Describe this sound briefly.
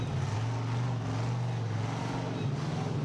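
Off-road truck engine running loud, its revs rising and falling.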